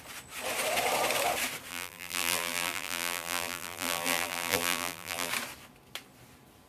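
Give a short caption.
A 3D-printed RC snowcat's drive motor and belt transmission whining in several bursts, the pitch rising and falling with the throttle, while it carries two 24-packs of bottled water as a test load.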